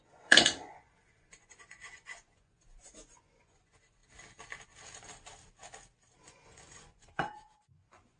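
A scrubby pad rubbed against a metal tub spout in short, scattered scrubbing strokes. A sharp knock about half a second in is the loudest sound, and there is a short ringing click near the end.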